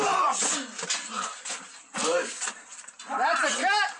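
Raised voices shouting and grunting without clear words, in several loud bursts, the last one near the end rising in pitch.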